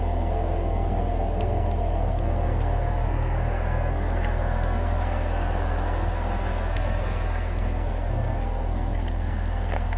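A vehicle engine idling steadily: a deep, even rumble with faint scattered ticks over it.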